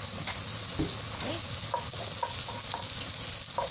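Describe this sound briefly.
Garlic, shallot and ginger sizzling in hot oil in a non-stick wok. A steady hiss runs throughout, and a wooden spatula taps and scrapes against the pan at irregular intervals as the aromatics are stirred.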